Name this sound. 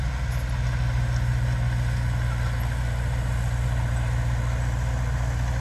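diesel engine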